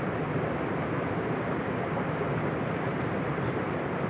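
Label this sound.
waterfall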